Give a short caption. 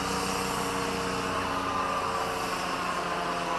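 Steady outdoor background noise.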